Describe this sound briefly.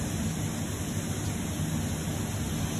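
Grain augers running steadily, with shelled corn pouring.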